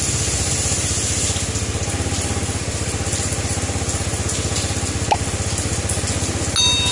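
A small engine idling with a steady, rapid, even pulsing low hum. There is a short sharp chirp about four and a half seconds in and a brief high beep near the end.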